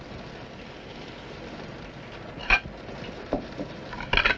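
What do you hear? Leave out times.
China cups, saucers and plates set down on a cloth-covered table.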